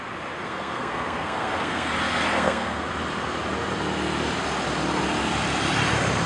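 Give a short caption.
Road traffic with motorcycles and cars passing. The engine and tyre noise runs on steadily and swells and fades as vehicles go by.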